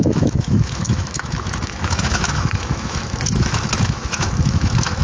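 Mountain bike rolling along a concrete path, wind buffeting the microphone with a fluttering rumble, and small clicks and rattles from the bike and tyres.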